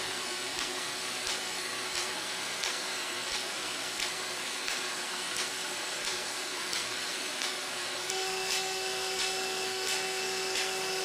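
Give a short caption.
Smoke evacuator suction running with a steady rushing hiss and whine, under a regular train of clicks from the LightPod Era laser handpiece firing its pulses during ablative skin resurfacing.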